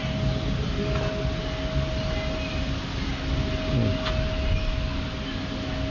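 Outdoor background noise: a low steady rumble with a constant high hum that drops out briefly a little past two and a half seconds in.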